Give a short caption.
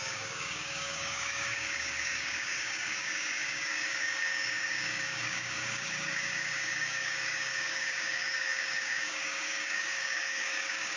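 Handheld electric angle grinder running steadily, its abrasive disc grinding into the steel clamp end of a motorcycle kick-start lever where the bolt snapped off.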